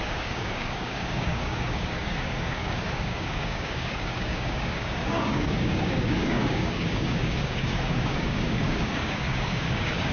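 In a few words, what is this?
rain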